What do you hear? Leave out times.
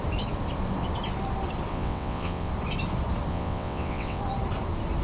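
Scattered short, faint chirps and ticks from caged canaries, over a steady low hum and a thin, steady high whine.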